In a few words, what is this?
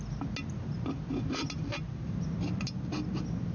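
knife on can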